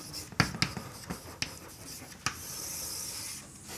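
Chalk writing on a blackboard: a few sharp taps of the chalk as letters are written, then a longer steady stroke of about a second near the end as a line is drawn.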